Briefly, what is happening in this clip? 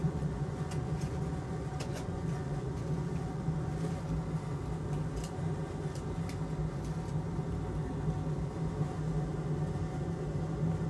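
Fume extractor fan running with a steady low hum and airflow noise.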